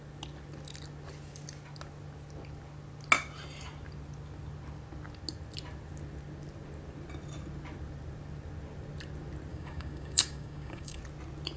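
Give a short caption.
Close-up chewing and biting of food. A few sharp clicks.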